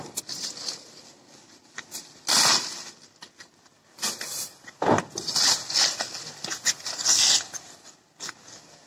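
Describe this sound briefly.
Leafy orange branches rustling, with scattered sharp clicks and knocks as oranges are handled in a plastic crate.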